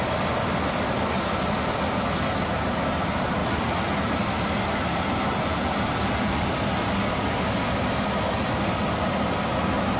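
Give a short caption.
A tractor engine and the pulley-driven threshing machine it powers, running steadily at work.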